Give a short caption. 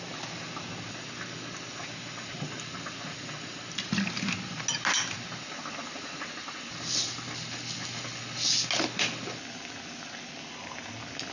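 Cooking and kitchenware sounds: metal utensils clinking and scraping against pans and dishes. Scattered single clinks.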